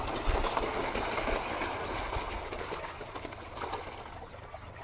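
A dense crowd of koi churning and splashing at the water's surface in a feeding frenzy: a rushing, crackling splash that is loudest in the first couple of seconds and then slowly fades.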